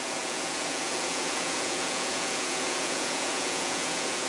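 Steady mechanical hum and whoosh of running shop machinery, with a faint low drone underneath.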